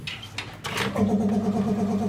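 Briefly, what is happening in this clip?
Automatic glass-cutting machine at work.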